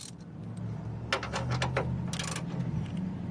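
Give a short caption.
Hand socket ratchet clicking in several short bursts as a 10 mm radiator fan mounting bolt is turned; a helper thinks the bolt is being tightened rather than loosened. A low steady hum runs underneath.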